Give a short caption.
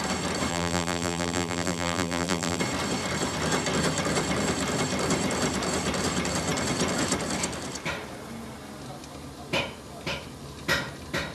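Manual metal lathe running, its tool cutting a spinning toothed gear blank held in a four-jaw chuck.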